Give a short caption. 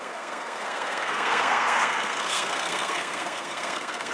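Vintage diesel buses driving past one at a time on a road: engine and tyre noise build to a loud peak as each one goes by, three passes in all.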